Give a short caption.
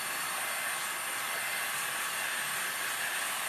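Electric heat gun running steadily, a constant rush of air from its fan as it blows hot air over a freshly sprayed liquid powder-coated plate.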